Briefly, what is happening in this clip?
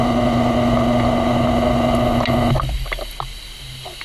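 Underwater scooter (diver propulsion vehicle) electric motor running with a steady hum, heard underwater.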